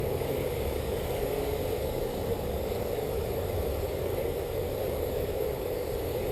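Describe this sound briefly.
Distant multirotor drone hovering: a steady propeller hum that wavers slightly in pitch, over a low rumble.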